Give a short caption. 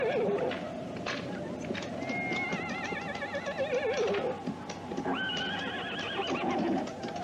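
Horses whinnying several times, each call a falling, wavering neigh.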